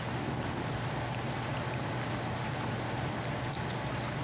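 Kittens eating a mix of wet cat food and kibble from a bowl: scattered small wet clicks of chewing and lapping over a steady low hum.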